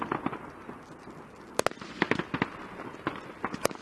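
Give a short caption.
Fireworks display: aerial shells bursting in a rapid series of sharp bangs over a continuous crackle.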